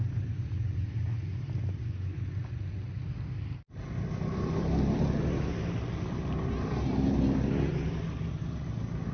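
Snowmobile engines running at low speed, a steady low drone. About three and a half seconds in there is a brief break, after which the engines sound louder and closer, their pitch rising and falling a little as the machines move.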